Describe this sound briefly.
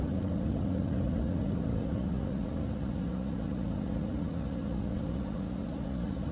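Cirrus SR22's six-cylinder Continental engine and propeller droning steadily, heard inside the cabin on final approach.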